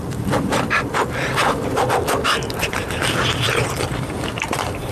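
A person chewing a bite of deep-fried pizza: irregular small crunches and scrapes, with a sharp click about four and a half seconds in.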